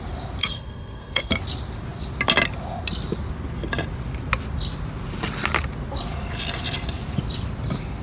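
Wooden bucksaw frame pieces and hand tools being handled and set down on a wooden deck: several sharp knocks and clatters, the loudest about two and a half seconds in, with a short scrape a little past the middle.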